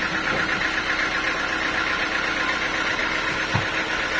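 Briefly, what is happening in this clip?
Band sawmill machinery running steadily without cutting, with a few dull knocks as a heavy teak log is rolled and shifted onto the carriage.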